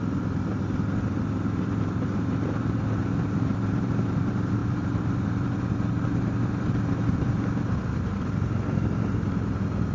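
2021 Harley-Davidson Road King Special's Milwaukee-Eight 114 V-twin running steadily through Vance & Hines slip-on mufflers, an even low engine hum with no change in pitch.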